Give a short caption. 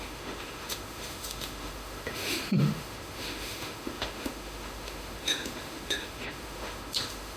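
A person eating with his hands: chewing and mouth noises, with fingers picking rice and vegetables off a ceramic plate and scattered light clicks of plate and glassware.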